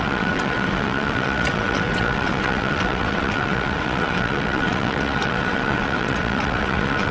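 Steady machine hum with a constant high whine running through it. A few faint light clinks of a metal spoon against a ceramic soup bowl sound over it.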